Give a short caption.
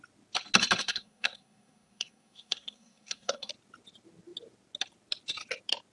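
Light, irregular clicks and taps of a computer keyboard and mouse.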